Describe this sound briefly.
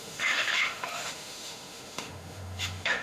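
Metal spatula scraping and knocking against a steel kadhai as noodle stuffing is stirred, in irregular bursts of strokes with short pauses between.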